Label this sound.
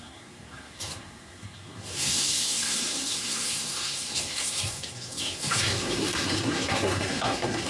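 water tap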